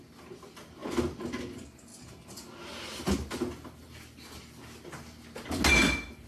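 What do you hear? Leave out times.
Kitchen handling sounds: scattered knocks and clatter of dishes and utensils.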